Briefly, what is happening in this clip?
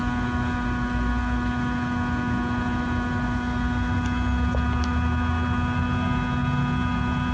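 A steady machine hum.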